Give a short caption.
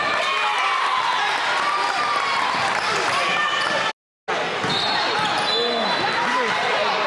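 Basketball game sounds in a gym: a ball bouncing on the hardwood floor under a steady mix of spectators' and players' voices.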